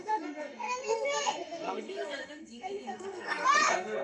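Several children's voices chattering and talking over one another, with one louder call shortly before the end.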